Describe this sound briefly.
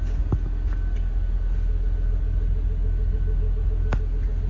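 A car engine idling steadily, a continuous low rumble.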